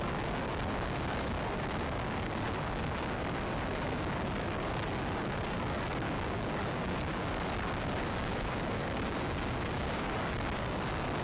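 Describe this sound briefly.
Loud, steady rushing of wind on the microphone and tyres rolling on asphalt, heard onboard a low open-wheeled Greenpower electric race car running at speed.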